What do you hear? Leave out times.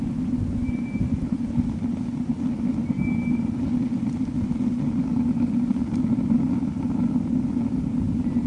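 Home-made rocket stove with a 4-inch burn tube inside an old air compressor tank, burning with a steady low rumble as the fire draws through the tube.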